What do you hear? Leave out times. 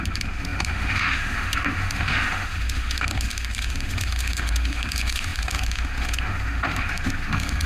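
Strong wind buffeting the GoPro's microphone in a steady low rumble, over water rushing past a 29er skiff's hull and spray spattering against the boat and camera as it sails fast in heavy air.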